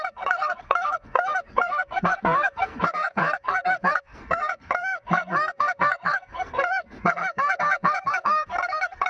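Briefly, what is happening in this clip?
A large flock of lesser Canada geese honking and clucking overhead, a dense, continuous racket of overlapping calls without a break.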